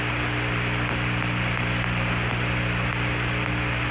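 Open radio voice channel between transmissions: a steady low electrical hum under a hiss of static, with a few faint, irregular clicks.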